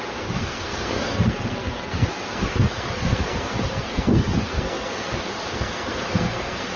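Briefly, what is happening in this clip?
Wind gusting on the microphone in irregular low buffets, with leaves rustling and a steady outdoor hiss.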